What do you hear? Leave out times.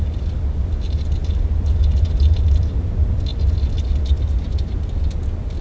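A European hedgehog moving in its box, its spines and bedding giving fine crackling rustles in two longer spells, over a steady low hum.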